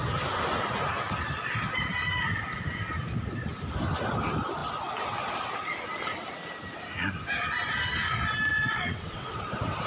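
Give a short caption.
Small birds chirping over and over in short rising chirps above steady outdoor background noise.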